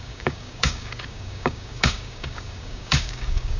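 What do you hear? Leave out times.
A Tramontina machete chopping into a hand-held stick of hard, dense wood.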